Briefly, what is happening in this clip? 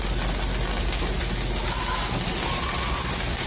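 Butter sizzling steadily in a non-stick skillet as custard-soaked croissant bread slices are laid in to fry.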